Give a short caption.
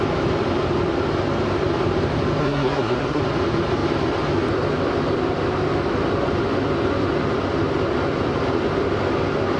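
Boat engine running steadily under way, a loud, even drone heard from on board.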